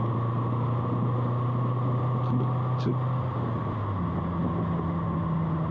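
1965 Lancia Fulvia's narrow-angle V4 engine pulling steadily while driving, with tyre and road noise. About two-thirds of the way through, its note steps up to a higher pitch and holds there.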